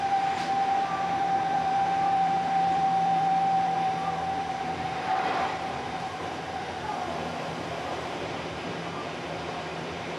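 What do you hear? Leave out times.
Odakyu 60000 series MSE Romance Car running, heard from inside its vestibule deck.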